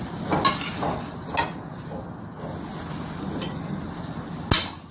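Metal soup ladle scooping fruit salad and clinking against a ceramic bowl and the plates of a tiered serving platter: a few light clinks, then a sharper, louder knock about four and a half seconds in.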